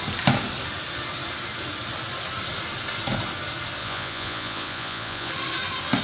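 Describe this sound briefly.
Cime di rapa and freshly boiled orecchiette sizzling steadily in olive oil in a frying pan, with a few sharp clinks of a metal spoon against the pan and pot.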